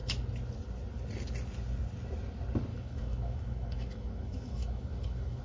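A kitchen utensil stirring cream and sour cream in a steel saucepan: soft wet stirring with a sharp click against the pot about a third of half a second in and a few light clicks and scrapes later, over a steady low hum.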